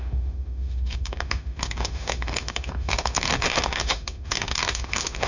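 A stack of small paper tickets being flipped and handled: soft rustling and rapid crackles that begin about half a second in and grow busier toward the end.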